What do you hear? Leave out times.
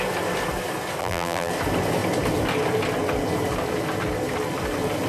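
Drum-type chicken plucker running: its spinning rubber-fingered base plate tumbles a scalded chicken against the drum wall with a steady mechanical clatter. Water from a hose sprays into the drum.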